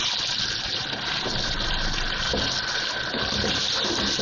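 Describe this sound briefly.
Beef pieces and ginger-garlic paste frying in hot oil in a pot, a steady sizzling hiss that swells now and then, with light knocks and scrapes from a wooden spoon stirring them.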